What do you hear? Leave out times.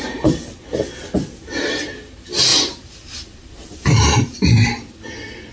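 A man breathing heavily through short breaths and sniffs.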